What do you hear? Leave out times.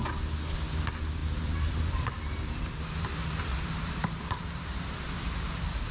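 Cicadas chirring in a steady, high, pulsing drone over a steady low rumble. A basketball bounces sharply on the asphalt a few times.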